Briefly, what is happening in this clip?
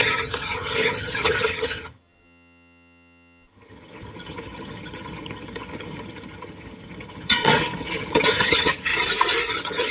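Metal spoon stirring tomato paste into tomato sauce in a stainless steel pot, scraping and clinking against the pot's sides.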